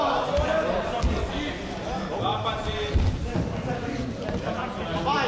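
Men's voices shouting "vamos" at wrestlers, echoing in a large hall, with two dull thumps as the wrestlers grapple on the mat. A shrill referee's whistle starts at the very end, stopping the bout.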